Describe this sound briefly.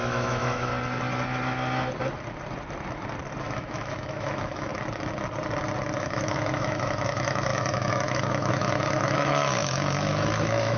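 Mazda 13B peripheral-port rotary engine pulling hard under load, its note climbing through the revs.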